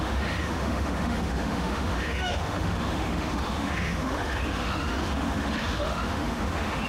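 A flock of dabbling ducks, wigeon and teal, calling: many short whistles and calls, some rising and falling, overlapping one after another over a steady low background hum.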